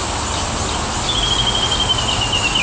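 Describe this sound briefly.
Birds chirping over a steady hiss.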